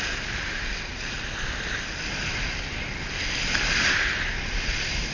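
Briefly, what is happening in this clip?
Small waves washing up onto a pebble beach.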